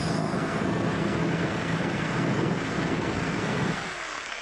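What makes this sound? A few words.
reciprocating saw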